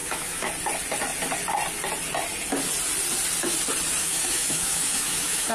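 Chopped tomatoes sizzling in hot groundnut oil with fried onions in a nonstick kadai, the hiss growing louder. A steel spatula taps and scrapes quickly and irregularly, mostly in the first three seconds, as it knocks the tomatoes out of a glass bowl and stirs them in.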